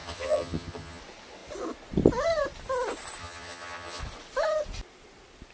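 Cats meowing: about four short meows, two of them close together in the middle. The sound cuts off suddenly about four and a half seconds in.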